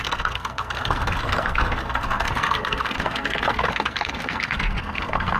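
Small park fountain's thin water stream splashing, a faint, dense, irregular patter of light clicks.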